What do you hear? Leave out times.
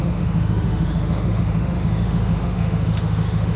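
2001 Ford SVT Lightning's supercharged 5.4-litre V8 idling steadily.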